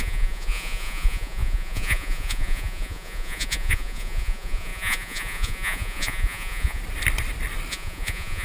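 Wind rumbling on the microphone, with irregular crunches and scrapes of footsteps on loose rock and scree during a climb up a rocky gully.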